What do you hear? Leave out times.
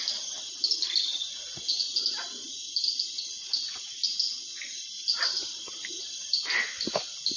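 Night chorus of crickets and other insects, a steady high trill, with a few sharp knocks and rustles close by.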